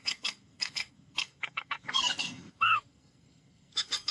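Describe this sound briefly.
Moorhen calls: short clucking notes repeated in quick groups, broken by a few longer calls, going on almost without pause.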